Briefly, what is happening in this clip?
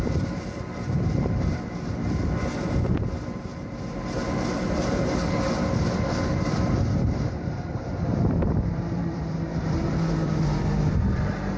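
Wengernalpbahn electric rack-railway train running, heard from inside the carriage: a steady rumble and rattle of the running gear with a thin steady whine.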